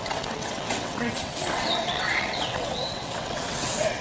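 Short high bird chirps over steady outdoor background noise, with faint voices underneath.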